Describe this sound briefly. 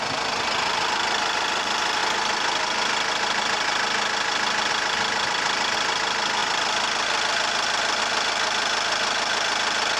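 Iveco Daily's 2.3-litre turbo-diesel idling steadily, heard close-up in the open engine bay.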